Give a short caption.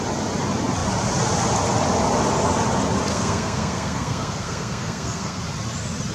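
Distant road traffic.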